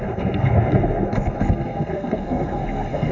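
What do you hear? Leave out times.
Scuba diver's exhaled regulator bubbles rumbling and gurgling underwater.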